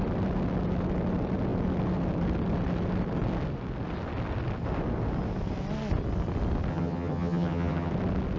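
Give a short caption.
A motor running steadily.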